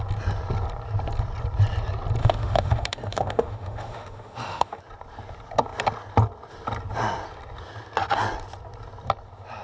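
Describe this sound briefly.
Giant Trance mountain bike riding fast over a loose stony track: a steady low rumble of the tyres and dense rattling and clatter of the bike and its mounted camera.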